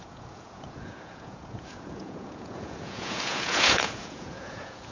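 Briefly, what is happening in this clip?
A golf bunker shot.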